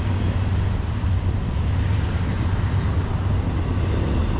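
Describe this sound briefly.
Norfolk Southern diesel freight locomotives chugging under the bridge.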